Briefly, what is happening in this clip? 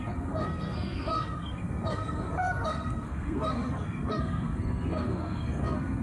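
Eastern gray squirrel gnawing a nut open with its teeth, a scatter of small sharp cracks.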